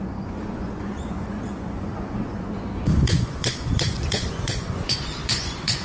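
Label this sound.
hammer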